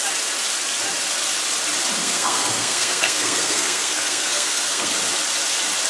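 Hidden overhead sprinklers spraying artificial rain onto a film set, a steady hiss of falling water.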